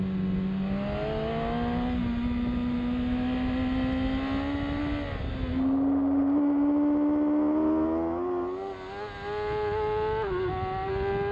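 Sportbike engine recorded onboard at high revs, its pitch climbing steadily under hard acceleration. About halfway through the note drops briefly, then climbs again to a higher pitch by the end.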